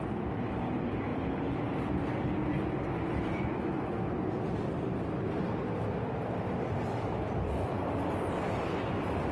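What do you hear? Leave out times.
MTR M-Train running, heard from inside the car: a steady rumble of wheels on rail with a motor whine.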